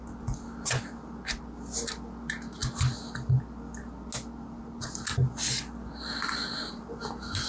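Small metal screwdriver prying at the seam of an original iPhone's case: irregular light clicks and short scrapes of metal against the casing, about ten in all.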